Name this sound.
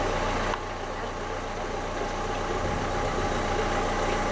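car engine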